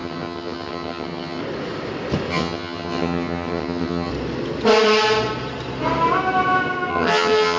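Fire engine's air horn blasting twice, about five seconds in and again about two seconds later, after steady street noise. Between the blasts a siren comes in, rising briefly and then sliding slowly down in pitch.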